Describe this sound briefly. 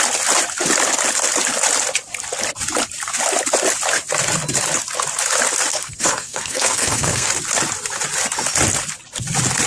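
Hands splashing and sloshing water in a plastic tub while crumbling a soaked sand-and-cement block underwater, in irregular gritty surges.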